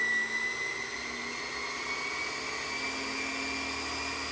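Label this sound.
blender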